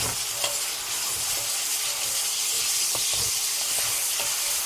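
Sliced red onions and peppers sizzling steadily in butter and olive oil in a frying pan, stirred with a wooden spatula that scrapes and knocks against the pan every so often.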